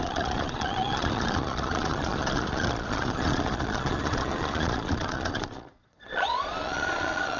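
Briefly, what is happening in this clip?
Slash RC short-course truck driving over grass, heard from its onboard camera: a constant noisy rush of drivetrain and tyres, with a motor whine that rises and falls in pitch as the throttle changes.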